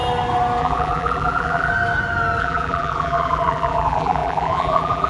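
FDNY fire engine's siren wailing, one slow rise and fall that starts to rise again near the end, over a second, steadier tone that drifts slowly down, with the Rumbler low-frequency siren sounding along with it.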